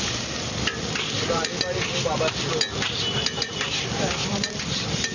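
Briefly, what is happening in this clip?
A long metal spatula chopping and scraping a masala mixture on a large flat griddle (tawa), with irregular sharp metallic taps and clicks over the steady sizzle of frying oil.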